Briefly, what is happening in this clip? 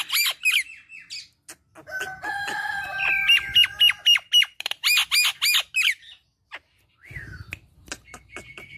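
Common myna (jalak nias) singing.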